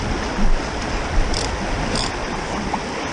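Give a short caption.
Shallow river riffle rushing steadily over stones, with wind buffeting the microphone in low gusts at times.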